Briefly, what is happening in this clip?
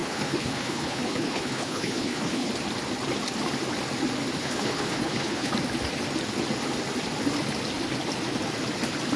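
Shallow stream water running steadily, a continuous trickling rush.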